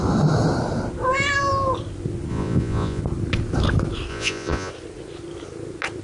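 Domestic tabby cat giving one short meow about a second in, followed by a scatter of sharp clicks and taps, the loudest near the end.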